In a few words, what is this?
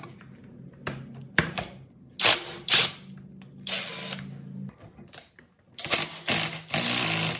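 power wrench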